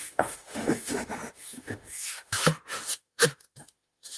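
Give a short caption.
A flexible solar panel being rolled up by hand and pushed into its plastic carrying tube: rubbing and scraping of the panel against the tube.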